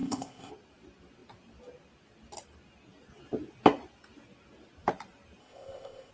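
A few separate sharp clicks and light knocks over faint room tone, the loudest about three and a half seconds in.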